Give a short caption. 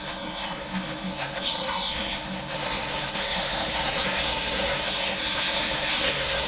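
Steady electrical buzzing hum, unchanging in pitch and level.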